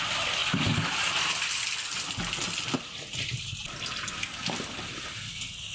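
Water sloshing and gushing as a hand scoop net is plunged into a tub packed with tamban sardines and lifted out, water pouring off the netted fish, with a dull knock about half a second in.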